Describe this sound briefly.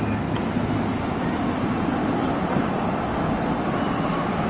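Steady road traffic noise from passing vehicles, an even continuous hum.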